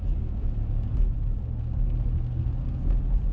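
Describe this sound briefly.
Steady low road noise from inside a car's cabin as it drives on a wet road: tyre and engine rumble, with a few faint ticks.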